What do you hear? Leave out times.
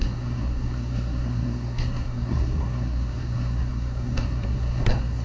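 Scattered clicks and light knocks of a laptop being worked, keys and mouse, over a steady low room hum.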